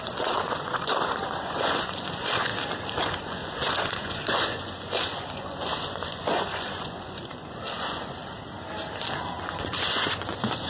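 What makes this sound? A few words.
footsteps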